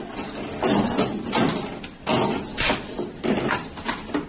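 Wooden spatula scraping and knocking against an aluminium kadai in a series of irregular strokes while dry-roasted black cardamom pods are scooped out of the pan.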